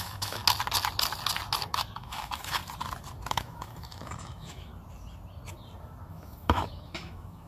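Plastic handling noise as the threaded plastic locking ring is screwed onto the back of a 12 V USB socket through a plastic trim panel: quick small clicks and scrapes over the first half, thinning out, then one sharp knock near the end.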